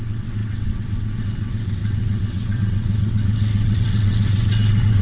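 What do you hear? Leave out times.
Diesel freight locomotives passing close.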